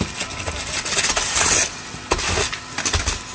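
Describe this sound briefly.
Roof tear-off work: irregular knocks and clatter from old asphalt shingles being pried up and thrown down, over a constant low rumble, with workers' voices now and then.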